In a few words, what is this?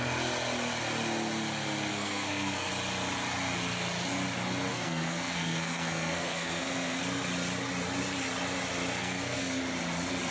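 tractor engine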